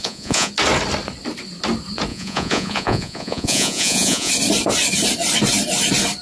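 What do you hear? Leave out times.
Hand-handling noises.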